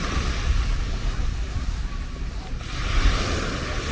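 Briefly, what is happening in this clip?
Small waves washing onto a sandy shore, with wind rumbling on the microphone.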